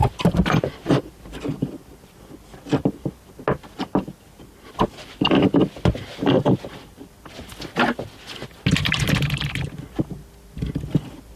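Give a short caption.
Film-faced plywood parts knocking and clacking against each other and the workbench as they are handled, glued and pressed together.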